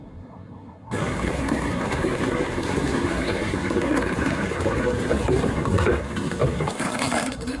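Tap water running into a stainless steel sink full of plates and a spoon, starting suddenly about a second in, with a few knocks of dishes near the middle. It cuts off near the end.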